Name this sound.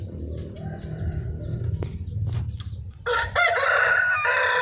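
rooster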